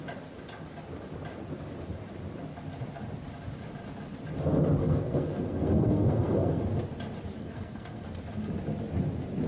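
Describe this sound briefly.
Rolling thunder over steady rain on a metal roof.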